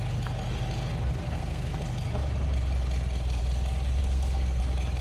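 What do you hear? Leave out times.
Engine of the tow vehicle idling while the car is pulled out by chain.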